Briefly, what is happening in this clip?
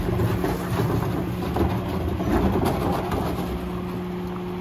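Mack LR McNeilus rear-loader garbage truck running with a steady hum while carts are emptied into its hopper: irregular knocks and clatter of plastic carts and falling trash.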